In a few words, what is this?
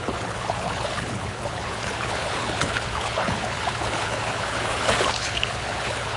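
water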